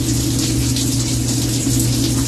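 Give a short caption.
Top-loading washing machine filling.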